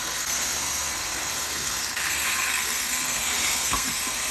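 Meat cooking in hot liquid in a wok, a steady sizzling hiss, with a single sharp knock about four seconds in.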